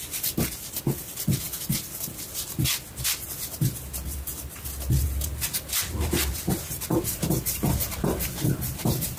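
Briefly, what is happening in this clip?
Hands gathering dough scraps and pressing them into a ball on a granite countertop: faint soft taps and rustles.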